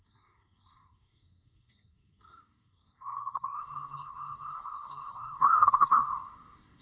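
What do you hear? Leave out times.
Zebra dove (perkutut) cooing: phrases of rolling, trilled coos at one steady pitch with short, louder, higher notes.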